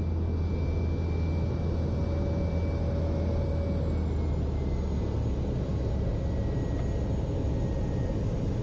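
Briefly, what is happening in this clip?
De Havilland Beaver floatplane's engine and propeller running while the plane taxis on the water: a steady low drone with a thin whine that slowly falls in pitch.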